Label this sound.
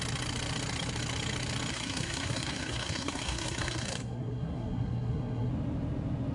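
impact wrench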